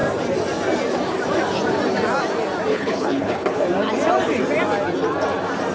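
Crowd of spectators chattering, many voices overlapping at a steady level.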